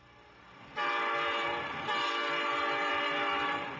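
Diesel locomotive horn sounding after a second of faint hiss: a blast about a second in, then, after a brief break, a longer held blast.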